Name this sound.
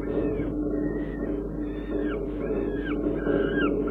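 falcon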